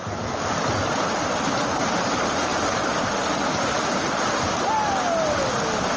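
Steady rush of whitewater from the Potomac River rapids. About four and a half seconds in there is a brief, faint falling cry.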